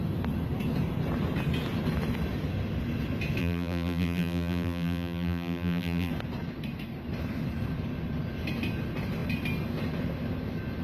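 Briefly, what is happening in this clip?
CN mixed freight train rolling slowly past: a steady low rumble of wheels on rail, with scattered clicks as the wheels cross the rail joints.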